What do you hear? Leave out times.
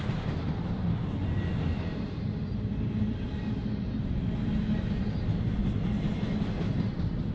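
Train rolling past, a steady loud rumble of wheels on rail with some clickety-clack.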